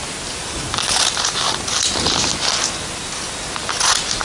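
Scissors cutting newspaper: several irregular, sharp snips of the blades with soft paper rustling in between.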